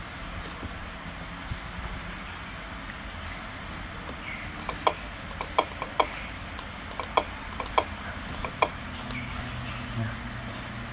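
Computer mouse clicks, a dozen or so, spread irregularly, over a low steady hum and a faint high trill that comes and goes.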